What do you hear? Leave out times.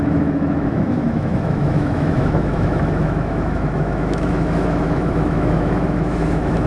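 Hino LKG-KV234N3 city bus heard from inside, running on the road with its diesel engine and road noise.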